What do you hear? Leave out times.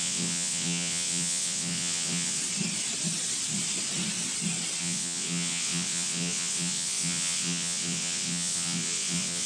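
Steam locomotive hissing loudly and steadily as steam vents out low alongside.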